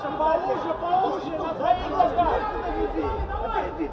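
Several voices calling out and talking over one another in a large arena, with no single clear speaker.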